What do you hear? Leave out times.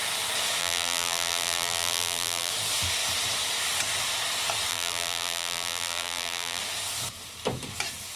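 Chopped vegetables and roe deer shanks sizzling in hot oil in a pan, with a few clicks of a utensil stirring against the pan.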